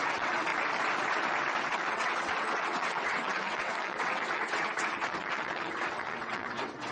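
An audience applauding: many people clapping at once. The applause starts suddenly and dies down near the end.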